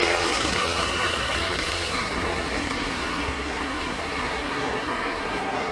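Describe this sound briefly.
Boeing 777-200ER's twin jet engines at takeoff thrust on the takeoff roll.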